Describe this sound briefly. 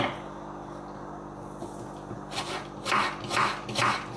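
Knife chopping an onion on a wooden cutting board.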